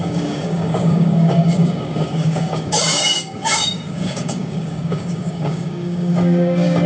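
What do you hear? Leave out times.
Steam train approaching and passing.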